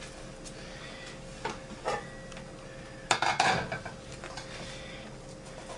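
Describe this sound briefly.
Knocks and clatters of kitchenware being handled as a rice cooker's glass lid is lifted off and set aside, with a plastic rice container knocking about.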